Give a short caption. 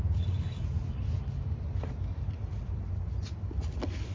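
Steady low rumble of an idling engine, with a few faint ticks and rustles from hands adjusting hook-and-loop straps on a folded fire hose bundle.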